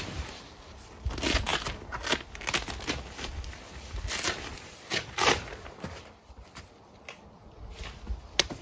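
Nylon tent fabric rustling and crinkling in irregular bursts as a wind panel is handled and fitted onto the wall of a pop-up hub screen tent, with one sharp click late on.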